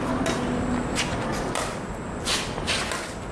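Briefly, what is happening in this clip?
Badminton rally.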